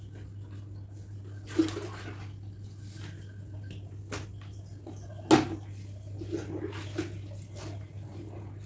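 Clothes being hand-washed in a tub: water sloshing and wet cloth being squished and handled, with two sharp knocks, the louder about five and a half seconds in. A steady low hum runs underneath.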